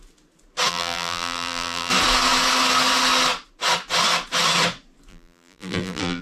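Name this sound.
drill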